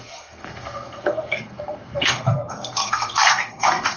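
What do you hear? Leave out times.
Trading-card packs being opened and the cards handled.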